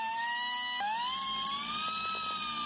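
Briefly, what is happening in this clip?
High-speed rotary tool with a small abrasive cut-off disc, whining steadily as it grinds through the head of a solid rivet on a cast-iron frame.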